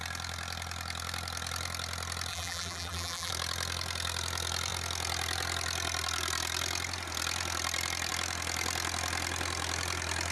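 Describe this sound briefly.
Farmall Cub tractor's small four-cylinder engine running steadily under load while pulling a plow.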